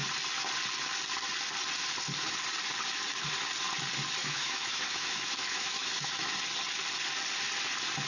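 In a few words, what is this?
frying oil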